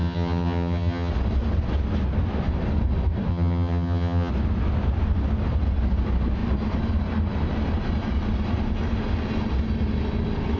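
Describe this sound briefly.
Long mixed freight train of autoracks, a boxcar and tank cars rolling past: a steady rumble of steel wheels on rail, dotted with many small clicks.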